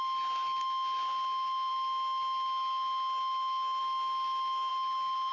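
NOAA Weather Radio's 1050 Hz warning alarm tone, a single loud, steady tone played through a portable speaker; it signals that a warning, here a test tornado warning, is about to be broadcast.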